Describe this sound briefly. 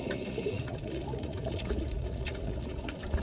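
Underwater sound of a scuba diver breathing through a regulator.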